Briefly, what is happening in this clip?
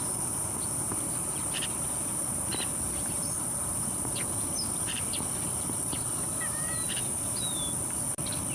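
Assorted wild bird chirps and short whistled calls over a steady, high-pitched insect drone.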